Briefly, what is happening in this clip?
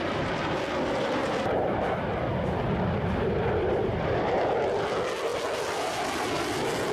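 Jet noise from a Chengdu J-20 twin-engine stealth fighter flying overhead.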